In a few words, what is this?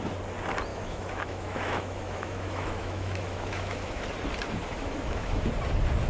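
wind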